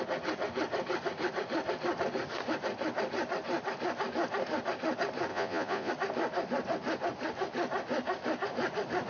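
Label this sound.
hand saw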